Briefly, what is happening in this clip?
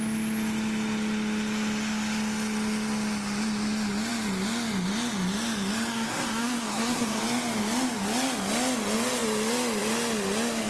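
Engines at full throttle pulling a weight-transfer sled.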